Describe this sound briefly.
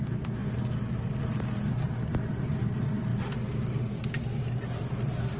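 T-bone steak sizzling as it cooks, cooked to rare.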